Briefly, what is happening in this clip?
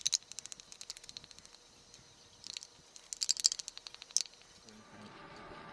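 A wooden craft stick scraping and clicking against thin plastic cups in quick clattering bursts while sticky clear epoxy resin is scraped from one cup into another.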